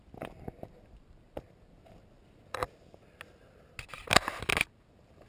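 Handling noise from a handheld camera being moved: a few scattered clicks and scrapes, then a louder half-second of rubbing and scraping about three and a half seconds in.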